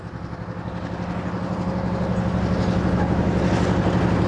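Diesel locomotive hauling passenger carriages up a steep mountain grade, its engine running under load with a steady low drone and a fast even pulsing, growing louder as the train approaches.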